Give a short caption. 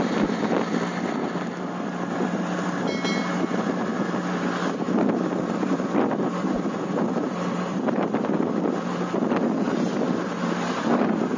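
Wind rushing over the microphone from a moving road vehicle, with a steady engine drone underneath.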